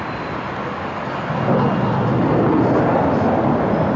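Jet engine noise of an F-35 fighter's single afterburning turbofan passing over, a steady rushing noise that swells suddenly about one and a half seconds in and stays loud.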